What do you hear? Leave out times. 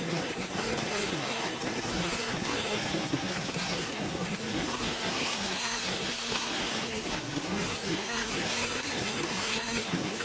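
Heavy thunderstorm rain and strong wind beating on a moving car, heard from inside the cabin as a steady rushing noise.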